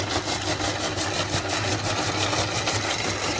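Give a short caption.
Motor-driven chaff cutter (flywheel fodder chopper) running steadily as green fodder is fed in and chopped, a continuous mechanical whirr with a low hum.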